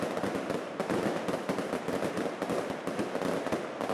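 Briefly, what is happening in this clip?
Aerial fireworks display: a dense, unbroken barrage of bangs and crackling from bursting shells and rising tails.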